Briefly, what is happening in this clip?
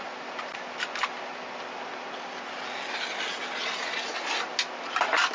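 Clear acrylic quilting ruler being shifted and pressed into place on a quilt block on a cutting mat.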